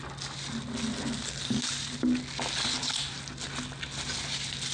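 Plastic takeout packaging crinkling and rustling as a dessert container is opened and handled, with a few sharp clicks from about one and a half seconds in.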